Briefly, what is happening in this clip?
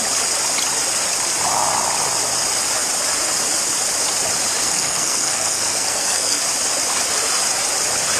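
Steady rush of running water from a stream, even and unbroken, with a strong high hiss.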